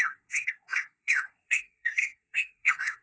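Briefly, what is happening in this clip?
Yellow-vented bulbul singing loudly.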